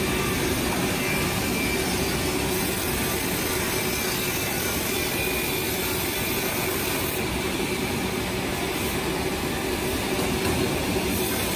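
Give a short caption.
A 450 mm circular rip saw running and ripping 54 mm teak boards: a loud, steady machine drone with a constant tone.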